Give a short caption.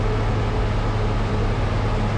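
MSRTC bus's diesel engine running, with road noise, heard from inside the bus under way.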